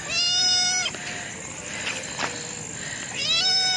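A young stray kitten meowing twice, two drawn-out calls about three seconds apart, each sliding up at the start and then held. A kitten's calling for its missing mother, as the owners take it.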